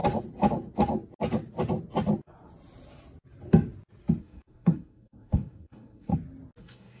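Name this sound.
knife chopping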